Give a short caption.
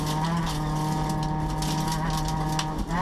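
Rally car's engine heard from inside the cabin, running hard at high revs along a gravel stage. The note dips and climbs again at several gear changes, with a scatter of sharp clicks from gravel against the car.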